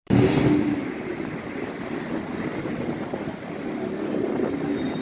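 Steady street traffic noise: a loud, even rumble of passing road vehicles, starting abruptly after a brief dropout near the start.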